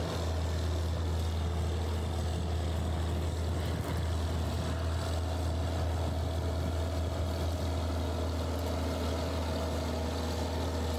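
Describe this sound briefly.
Case IH combine's diesel engine running steadily as the machine drives past, a deep, even engine note with no change in pace.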